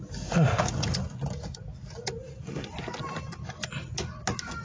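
A few sharp plastic clicks and small knocks as a blade fuse is pushed back into a car's under-dash fuse box, the loudest click about four seconds in.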